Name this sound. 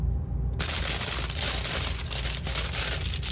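aluminium foil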